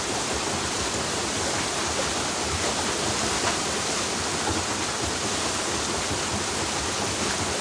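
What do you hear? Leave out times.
Steady rush of water pouring and splashing off the buckets of a turning mill waterwheel.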